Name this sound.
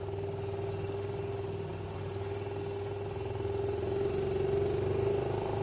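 utility vehicle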